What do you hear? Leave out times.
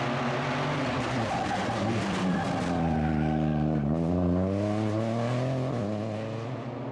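Rally car engine revving hard through the gears as the car approaches and passes.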